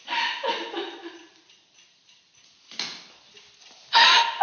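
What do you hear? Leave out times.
Women sobbing and crying in grief, in two bouts.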